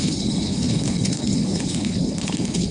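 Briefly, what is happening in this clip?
Handheld gas blowtorch flame running steadily with a low rushing sound.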